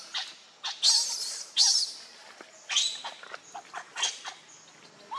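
Infant pig-tailed macaque crying loudly: a rapid string of short, shrill screams, two or three a second, growing weaker near the end. It is the cry of a baby denied milk by its mother.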